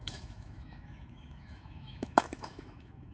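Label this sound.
cricket ball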